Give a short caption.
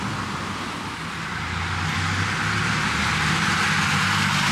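Road traffic.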